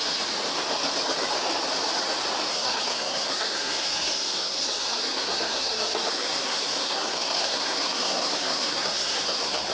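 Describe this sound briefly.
Freight train rolling past close by.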